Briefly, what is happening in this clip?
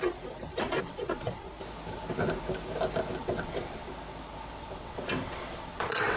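A screwdriver driving the screw that holds the metal light cover under an over-the-range microwave, with irregular sharp clicks and light scraping of metal on metal.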